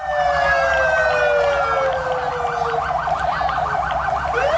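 Emergency vehicle sirens sounding together: a wail sliding slowly down in pitch, joined by a fast repeating yelp, then a wail sweeping sharply up again near the end, over a steady low rumble.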